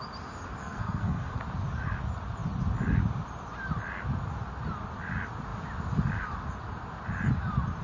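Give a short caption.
Outdoor ambience: a steady background hiss with faint high bird chirps.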